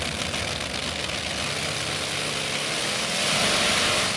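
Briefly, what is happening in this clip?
Modified pulling tractor's supercharged racing engine running at the starting line with a low, steady rumble.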